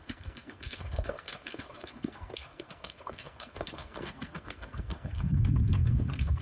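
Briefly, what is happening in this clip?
Hoofbeats of a Rocky Mountain Horse carrying a rider along a dirt trail: a run of light clip-clops.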